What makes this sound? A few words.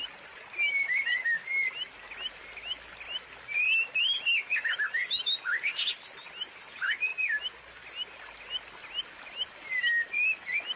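bird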